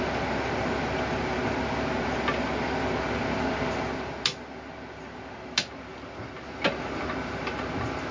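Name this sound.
machine hum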